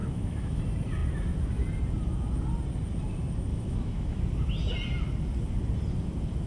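Tropical garden ambience: scattered faint bird chirps over a steady low background rumble, with one louder, short bird call about four and a half seconds in.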